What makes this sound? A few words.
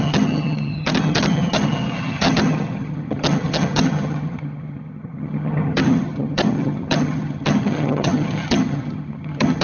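fireworks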